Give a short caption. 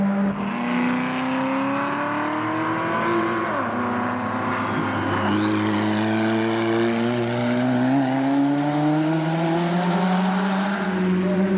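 Several modified race cars passing at speed, one after another. Their engines run hard, and the engine pitch climbs and drops repeatedly as they shift and go by.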